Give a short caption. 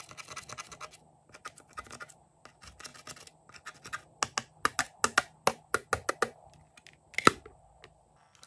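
A small metal tool scraping and digging pressed eyeshadow powder out of a plastic palette's pans: a dense patch of scratching.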